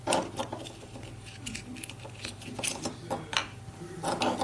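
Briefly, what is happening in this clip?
Scattered light clicks and knocks of small plastic PCB relays being handled on a wooden tabletop, over a faint steady low hum.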